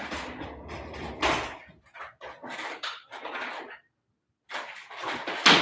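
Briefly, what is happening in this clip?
Irregular knocks and rattles from an upright vacuum cleaner being taken out of a closet, wheeled over a hard floor and having its cord unwound, with the motor not yet running.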